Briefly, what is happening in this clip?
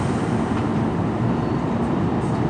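NJ Transit Multilevel commuter train rolling past close by as it pulls into the station.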